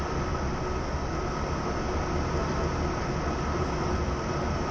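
Steady flight-deck noise of an Airbus A320 on short final: an even rush of airflow and engine noise over a deep rumble, with a faint steady hum.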